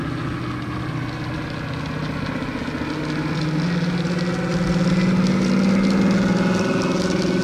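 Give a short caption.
Sound from a DCC sound decoder in a model British Rail diesel locomotive.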